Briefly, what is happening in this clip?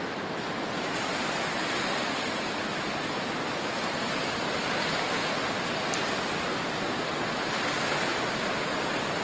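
Surf: small waves breaking and washing up a sandy beach, a steady rush of water.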